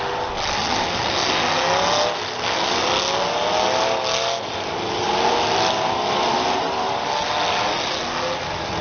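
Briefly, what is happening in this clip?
Several demolition derby car engines revving over and over, their pitch rising and falling, with more than one engine going at once.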